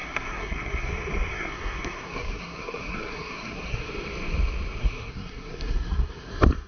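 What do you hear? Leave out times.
Whitewater rapids rushing around a kayak, with water and wind buffeting a GoPro camera housing into a low rumble.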